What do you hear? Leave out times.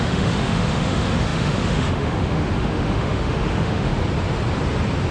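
Whitewater rapids of a mountain river rushing, a loud steady rush of water.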